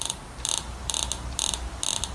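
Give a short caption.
A run of sharp, light clicks and clinks from small metal parts of an HEI distributor test hookup being handled and connected: wires, clips and terminals.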